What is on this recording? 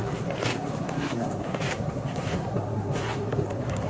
20220215.walking.under.02
Noise of footsteps along a dirt road, with helicopter overheading. Matched Stereo Pair (Clippy XLR, by FEL Communications Ltd) into Sound Devices Mixpre-3
aircraft, army, engine, field-recording, footsteps, gravel, helicopter, military, walking, war